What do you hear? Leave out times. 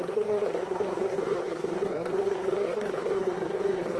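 RCGF 15cc two-stroke gasoline model-aircraft engine running steadily at a low break-in speed, turning a three-blade propeller. It is loud and holds an even note without revving up or down.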